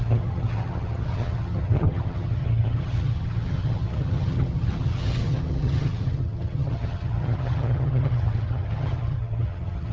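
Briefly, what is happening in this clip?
Powerboat on open water: wind buffeting the microphone and water washing against the hull, over a steady low drone from the boat's engine.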